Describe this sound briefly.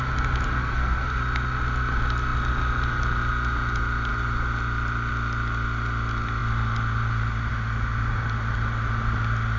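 BMW R1200GS boxer-twin motorcycle riding at a steady pace on a wet road: a faint, steady low engine hum with a steady higher tone over it and scattered light ticks.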